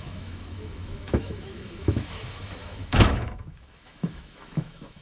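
A wooden railway carriage door shut with a single loud bang about three seconds in, after which the steady background noise is much quieter. A few short knocks follow at about half-second intervals.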